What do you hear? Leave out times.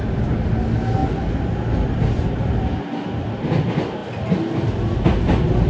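E231-500 series electric commuter train heard from inside the car, accelerating away from a station.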